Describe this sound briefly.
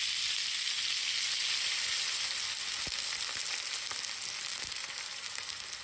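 Chunks of pork belly and pork shoulder sizzling as they sear in a nonstick frying pan: a steady frying hiss with a few small pops and clicks.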